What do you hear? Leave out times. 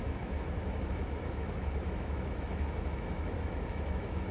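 Class 31 diesel-electric locomotive's engine running steadily with a deep, heavy rumble.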